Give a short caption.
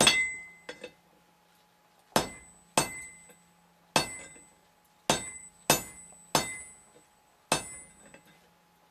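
Hand hammer striking a hot iron bar laid over a triangular hardy tool on the anvil, notching the bar, with a bright ring after each blow.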